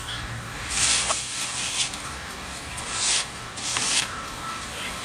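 A few short scraping strokes, one after another with pauses between, typical of a tool or brush working over the floor of a chicken coop during cleaning.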